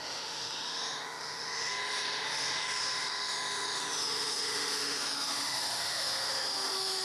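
Propeller-driven model airplane's 20cc DLE single-cylinder two-stroke petrol engine running steadily in flight. It grows louder as the plane comes in low, and its pitch drops as it passes by near the end.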